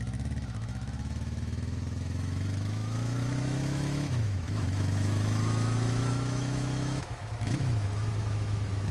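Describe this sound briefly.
Motorcycle engine accelerating.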